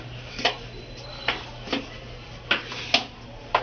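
Footsteps on a hard floor: sharp, irregular clicks about two a second, over a low steady hum that weakens about halfway through.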